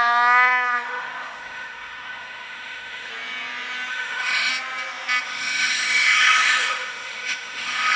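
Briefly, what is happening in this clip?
Snowmobile engines running hard, their pitch rising and falling as the throttle is worked.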